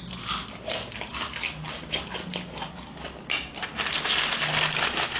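Close-miked eating: chewing fries with mouth clicks and soft crunching, along with some crinkling, which grows busier in the last second or two.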